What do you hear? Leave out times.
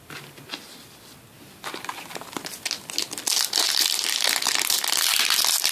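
Scattered light clicks of trading cards being handled.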